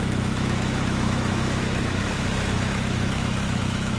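Honda CB1300 Super Bol d'Or's inline-four engine idling steadily through a TSR hand-bent titanium full exhaust.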